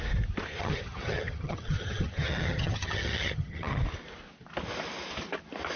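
A hiker breathing hard while climbing, with scattered knocks and scrapes of boots on rock.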